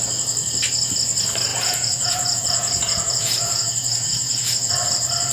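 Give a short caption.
Crickets chirping in a steady, fast-pulsing trill, with scattered light clicks of a metal ladle stirring sticky rice in a pot.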